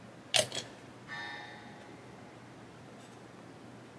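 Small handling clicks from a plastic model kit and its cement bottle: a sharp double click about half a second in, then a short squeaky rasp a second later and a faint tick near three seconds, with near silence between.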